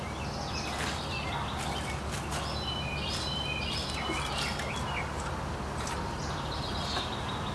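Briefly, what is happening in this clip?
Birds chirping in short, broken phrases over a steady low background rumble, with a few faint clicks.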